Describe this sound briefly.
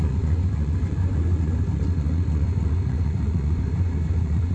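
Ford Mustang's V8 idling loud and steady.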